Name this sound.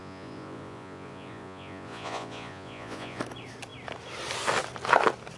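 handling noise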